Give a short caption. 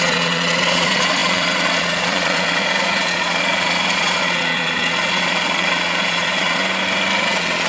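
Dapol Classic TARDIS console toy running: a steady hum whose pitch wavers up and down over and over.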